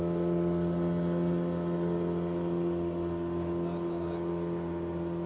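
Fishing boat's engine running steadily with the boat under way, a constant even drone that does not change pitch.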